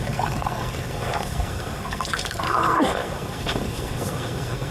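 Water splashing and trickling at the side of a boat as a hooked catfish is brought up on rod and reel. A steady low hum runs underneath, with a few small clicks and a brief vocal sound about three seconds in.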